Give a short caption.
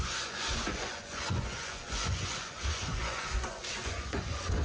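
A cloth wiping and rubbing a surface by hand, with scattered bumps and a few sharp clicks as things are handled.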